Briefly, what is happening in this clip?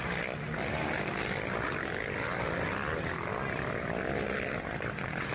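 Engines of racing quad bikes revving hard as a pack passes close by, the revs rising and falling over and over.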